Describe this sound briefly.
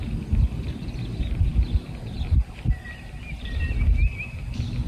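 Wind rumbling on the microphone, with small birds chirping faintly in the background.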